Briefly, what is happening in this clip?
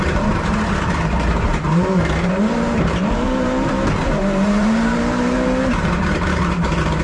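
Mitsubishi Lancer Evolution's turbocharged four-cylinder engine revving hard, its pitch climbing and dropping again and again with the gear changes, heard inside the car.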